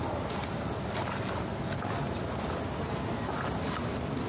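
Steady high-pitched insect drone over outdoor ambience, with a few faint scattered ticks and rustles in leaf litter.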